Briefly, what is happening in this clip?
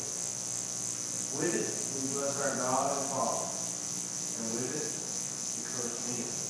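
A man reading a Bible passage aloud, his voice faint and distant, in phrases with short pauses. Behind it runs a steady high-pitched pulsing whine.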